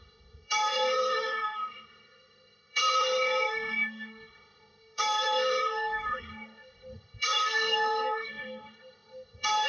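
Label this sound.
church bell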